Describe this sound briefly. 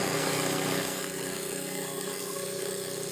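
Sewing machine running fast, stitching a hand-guided hooped embroidery.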